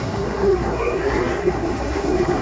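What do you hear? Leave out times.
Keihan electric train heard from the cab while slowing into a station: rumbling running noise with a steady low hum that drifts slightly lower in pitch, and faint wheel clicks over rail joints.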